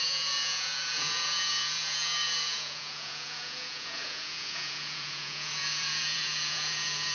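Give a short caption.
Angle grinder grinding steel.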